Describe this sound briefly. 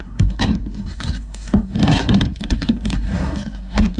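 A 24-70 mm zoom lens being handled and fitted onto a camera body.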